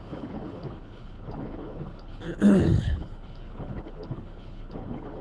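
Low steady background noise with one short, loud vocal sound from a person about two and a half seconds in.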